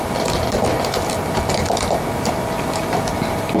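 Typing on a computer keyboard: a handful of faint, irregularly spaced keystrokes.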